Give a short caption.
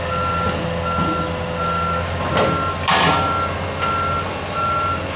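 Komatsu tracked excavator's travel alarm beeping at an even pace over its diesel engine running, as the machine tracks onto a trailer deck.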